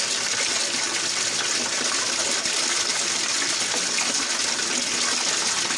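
Pumped water gushing steadily through a gold sluice box and pouring off its end into a tub of muddy water as gold-bearing dirt is washed through.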